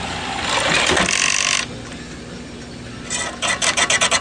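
DVD player's disc tray drawing a DVD-R in, with a knock about a second in as the disc seats. About three seconds in, the drive mechanism starts a rapid, even clicking and scraping rhythm. This is the 'horrible noise' of a failing drive as it tries to spin up and read the disc.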